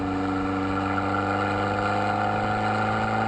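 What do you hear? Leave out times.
Abarth 695 Biposto's turbocharged 1.4-litre four-cylinder engine through its Akrapovič exhaust, heard at the tailpipe. It climbs in pitch as the car accelerates and drops sharply at several gear changes.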